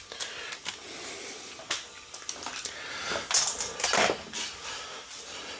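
Handling noise: scattered small clicks and rustles, with a cluster of louder knocks about three and a half seconds in and one sharp knock at about four seconds.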